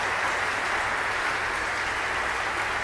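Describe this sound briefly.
A church congregation applauding steadily.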